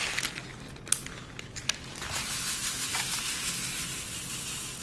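Small plastic bag of resin diamond-painting drills crinkling with a few sharp clicks, then the drills shaken in a plastic sorting tray with a steady rattling hiss for a few seconds.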